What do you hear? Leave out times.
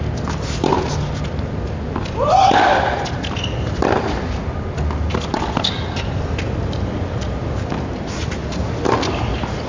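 Tennis rally on a hard court.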